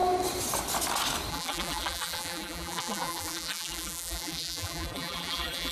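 A sheet of A4 paper being folded by hand: soft rustling broken by several short, crisp crinkles as the folds are pressed and the paper is shifted.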